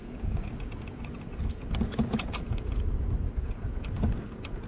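Wind buffeting the microphone of a bicycle riding downhill, a gusty low rumble with tyre noise and many scattered small clicks and rattles.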